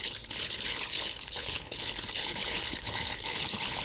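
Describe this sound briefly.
Plastic film packet of Buldak instant ramen crinkling as hands tug and twist at it, struggling to tear it open.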